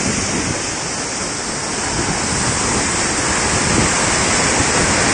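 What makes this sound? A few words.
ocean waves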